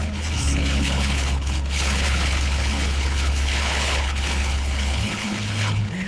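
Heavy rain beating on a moving car, with wet-road tyre hiss, heard from inside the car. Under it runs a steady low hum that shifts pitch about four and a half seconds in and fades about a second later.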